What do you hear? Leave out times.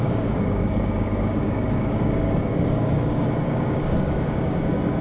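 Mercedes-Benz O 530 G Citaro articulated bus running, its diesel engine and drivetrain droning steadily with faint whining tones gliding up and down.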